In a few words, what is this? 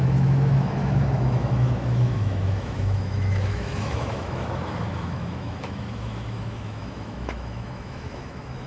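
vehicle engine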